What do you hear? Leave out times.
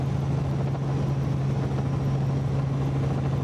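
Small helicopter in flight, heard from inside the cabin: a loud, steady drone of engine and rotor with a strong low hum that holds the same pitch throughout.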